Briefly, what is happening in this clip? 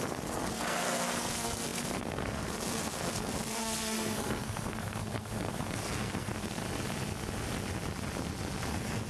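Multirotor drone's electric motors and propellers humming steadily, their pitch shifting a few times as the rotor speeds change.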